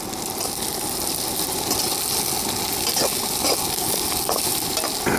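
Finely chopped onion frying in hot oil, a steady sizzle with crackles and a few sharp clicks. The sizzle gets louder about five seconds in.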